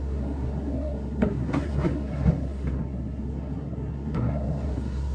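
Volvo hydraulic excavator working, a steady engine drone with a hydraulic whine, and a few knocks and scrapes as the bucket digs into wet soil and turf, about one and a half seconds in and again near the end.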